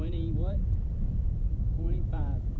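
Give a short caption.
Wind buffeting the microphone: a loud, steady low rumble, with a few short bursts of voices over it.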